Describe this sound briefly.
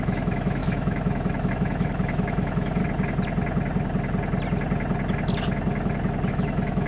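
Vehicle engine idling steadily, starting suddenly.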